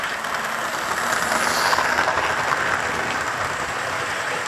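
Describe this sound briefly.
Model diesel locomotives and the camera wagon running on model railway track.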